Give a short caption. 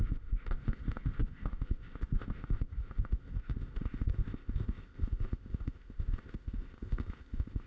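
Rapid, irregular thudding and low rumbling from a GoPro in a chest harness on a running wolf, the camera jolted with each bound and wind rushing over its microphone. A faint steady high tone sits underneath.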